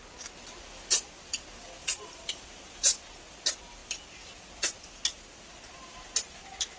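Sharp, irregular clicks and smacks, one or two a second, of someone eating cooked river snails with rice by hand from a steel plate.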